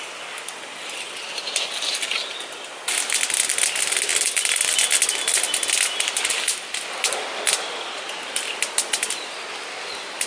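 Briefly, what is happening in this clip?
Small wood fire of dry twigs crackling.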